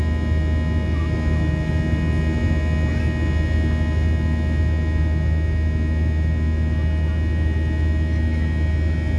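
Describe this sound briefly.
Cabin noise inside a Boeing 737-800 in flight: a steady, loud low drone from the CFM56-7B engines and airflow, with several steady whining tones above it.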